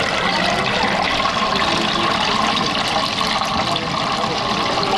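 Oil sizzling in a tabletop deep fryer as kushikatsu skewers fry, a steady hiss with fine crackling.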